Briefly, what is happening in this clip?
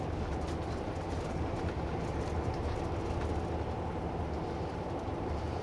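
Inside a moving route bus: the engine and road noise give a steady rumble.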